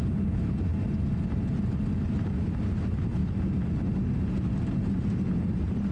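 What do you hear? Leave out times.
Boeing 787-8 airliner's GEnx jet engines and airflow heard from inside the passenger cabin: a steady, even, low drone with no change in pitch or loudness.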